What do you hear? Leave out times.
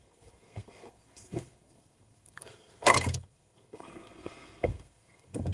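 Aluminium cam carrier casting being worked loose and lifted off a Rover 1.8 K-series cylinder head: a few scattered metal knocks and clunks.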